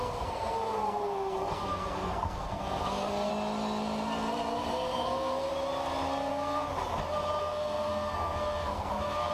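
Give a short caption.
Historic touring race car's engine heard from inside the cockpit.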